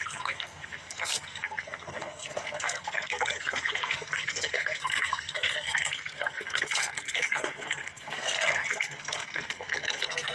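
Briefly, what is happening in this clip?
Water splashing and gushing into a plastic tub, with many small wet clicks and knocks.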